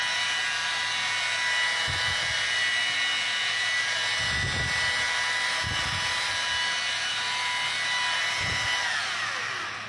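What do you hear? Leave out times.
Electric rotary polisher spinning an 8-inch foam compounding pad against painted bodywork.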